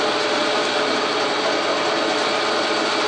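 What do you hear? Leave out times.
Logan metal lathe running steadily with a 2-inch aluminum rod spinning in it, a machine whine of several steady tones over an even hum.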